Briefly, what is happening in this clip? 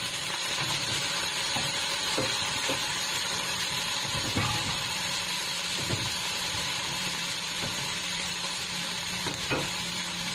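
Sliced green bell pepper and mushrooms sizzling in hot oil in a nonstick wok.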